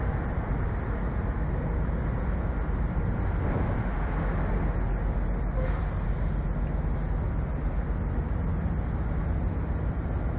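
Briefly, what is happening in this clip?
Diesel semi truck engine idling, a steady low rumble that holds even throughout.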